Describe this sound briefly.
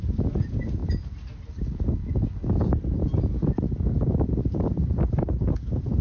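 Wind buffeting a phone's microphone: a loud, irregular low rumble with rapid flutters.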